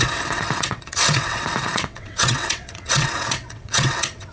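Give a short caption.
A rotary telephone's dial tone stops as dialing begins.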